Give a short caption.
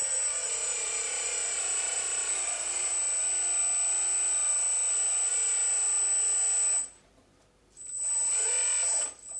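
Electric hydraulic pump of a 1:14 Double E E116 RC skid steer loader whining steadily as the bucket and lift arms are worked.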